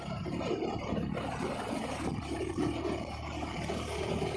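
Motorcycle engine running steadily at cruising speed, heard from the moving bike, with rough wind and road noise buffeting the microphone.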